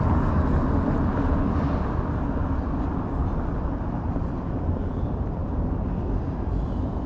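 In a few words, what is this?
traffic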